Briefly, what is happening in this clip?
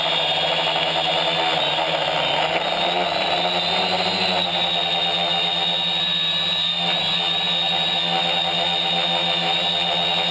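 Electric motors and propellers of a tricopter in flight, heard from its onboard camera: a steady multi-tone whine that shifts in pitch a few times as the throttle changes.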